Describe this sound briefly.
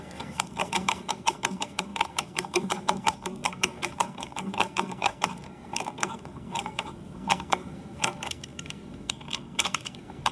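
Ratcheting screwdriver clicking in rapid runs as screws are turned into a plastic radio mount, with short pauses between runs.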